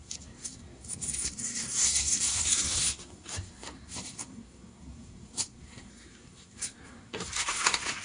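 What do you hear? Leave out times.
Paper being torn and peeled away by hand in many short, scratchy rips, strips pulled off a dried, glued-down paper image piece by piece.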